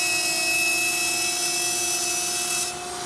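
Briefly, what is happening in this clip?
Porter-Cable plunge router running at full speed and cutting a round hole through 3/4-inch plywood along a template with a guide bushing, taking a shallow pass about 1/4 inch deep.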